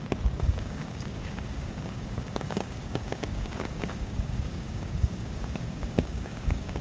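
Steady rain hiss, with scattered heavy drops tapping at irregular moments close to the microphone.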